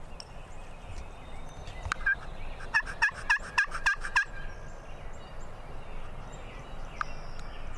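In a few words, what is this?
turkey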